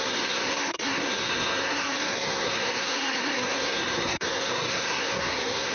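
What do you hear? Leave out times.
Electric hand mixer with metal beaters whipping eggs and sugar in a glass bowl.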